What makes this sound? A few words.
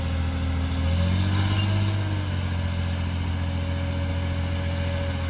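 diesel engine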